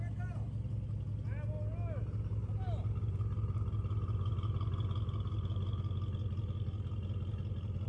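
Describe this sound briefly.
Ford Fairlane's engine idling through its dual exhaust, a steady low rumble.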